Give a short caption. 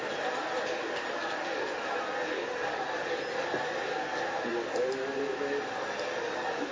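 Indistinct background voices, too faint or muffled to make out words, over steady room noise.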